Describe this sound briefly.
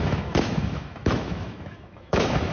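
Fireworks going off at close range: about nine sharp bangs at uneven intervals, each trailing away quickly.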